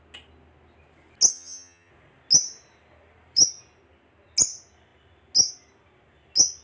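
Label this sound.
lovebird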